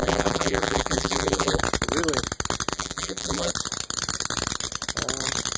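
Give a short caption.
High-voltage arc at the output wire of a Cockcroft-Walton voltage multiplier driven by a neon sign transformer, buzzing and crackling steadily.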